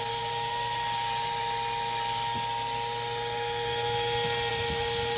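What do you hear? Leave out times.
Small electric motor or fan inside an egg incubator running steadily, a constant whine of several fixed tones over a hiss.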